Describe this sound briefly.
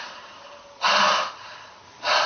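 A man gasping for breath through an open mouth.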